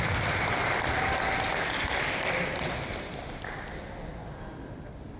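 Spectators applauding, with scattered individual claps standing out, fading away over a few seconds.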